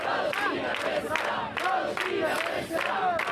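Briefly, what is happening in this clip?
A crowd of demonstrators shouting a chant together, with many voices overlapping and steady rhythmic clapping throughout.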